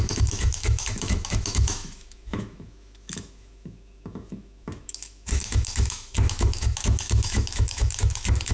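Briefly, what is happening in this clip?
A needle felting tool stabbing rapidly down through wool into a bristle brush mat.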